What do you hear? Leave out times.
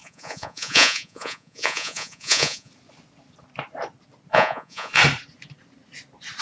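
Unboxing a hockey card box: the metal tin and the inner box are opened and handled, making a scatter of irregular clicks, knocks and rustles.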